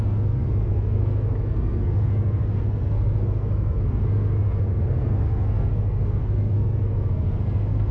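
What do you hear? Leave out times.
A boat's engine running steadily with a low, even drone.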